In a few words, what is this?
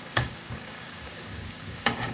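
frying pan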